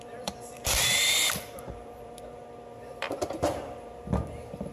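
Power tool whirring in one short burst of under a second, spinning out the lower bolt on a new brake caliper. It is followed by a few sharp metal clunks as the caliper parts are handled.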